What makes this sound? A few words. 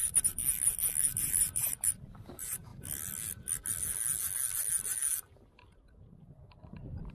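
fly reel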